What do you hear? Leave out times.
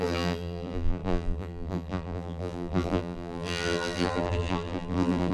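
A passenger train heard from on board, running over a steady rumble, with its steel wheels squealing against the rails. The squeal comes and goes as high-pitched whines several times.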